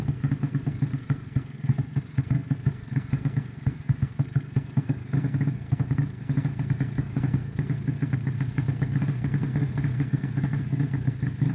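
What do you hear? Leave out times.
Honda Supra's single-cylinder four-stroke engine, fitted with Honda Sonic 150 valves, running steadily on the stand.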